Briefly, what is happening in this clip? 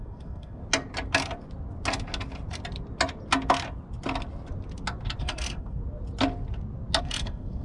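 Socket ratchet clicking in short, irregular runs, with light metallic clinks, as the 10 mm bolts on a 2005 Toyota Prius inverter cover are undone.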